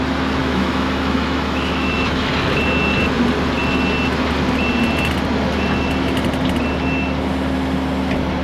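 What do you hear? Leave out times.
Kubota SVL65-2 compact track loader's diesel engine running steadily.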